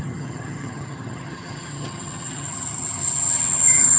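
Radio-controlled model jet's engine on landing approach: a steady high whine, slowly falling in pitch, growing louder toward the end.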